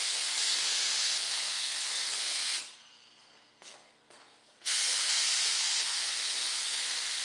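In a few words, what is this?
spray gun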